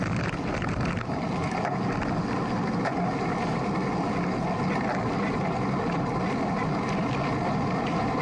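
Steady wind noise over the microphone of a camera on a road bike's handlebars, riding in a racing pack at about 25 to 30 mph.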